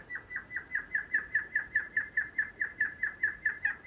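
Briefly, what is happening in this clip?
An animal's call.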